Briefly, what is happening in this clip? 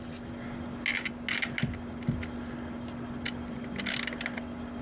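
Scattered clicks, knocks and light plastic-and-metal clatter from gloved hands and tools working on the coil pack rack and its wiring connectors of a Chevy 5.3 V8 with the engine off.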